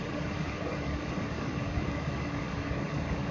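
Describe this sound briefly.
Bicycle rolling along a brick-paver path, heard from a handlebar-mounted phone: a steady low rumble and hum.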